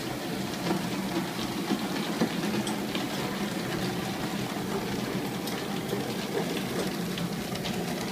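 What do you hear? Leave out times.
Model steam locomotive and coaches running on a model railway: a faint steady whir with many small clicking and crackling sounds of wheels on the track.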